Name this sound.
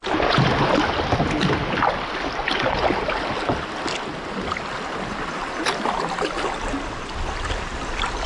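water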